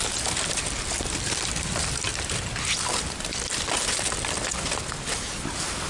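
Dry tinder and small twigs crackling and crinkling faintly, with many short irregular snaps and ticks, as a campfire is being lit with a cotton-and-Vaseline starter.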